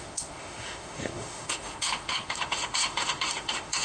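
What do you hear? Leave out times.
Stay bolt nuts and washers being spun off by hand from the threaded studs of a Grundfos CR10 pump head: a run of small metallic clicks and clinks.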